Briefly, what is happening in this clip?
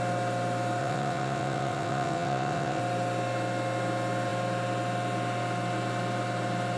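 Hydraulic pump unit of an old Rockford Machine Tool Company hydraulic machine, driven by a 20-horsepower three-phase electric motor, running steadily with a strong hum and several steady whining tones.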